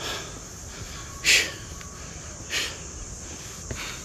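A hiker breathing hard close to the phone's microphone: four short puffs of breath a little over a second apart, the second the loudest.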